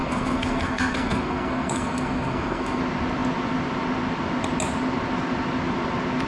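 Light clicks and taps of small tools and parts being handled at a soldering bench: a quick cluster about a second in, then single clicks near two, five and just under seven seconds, over a steady low hum.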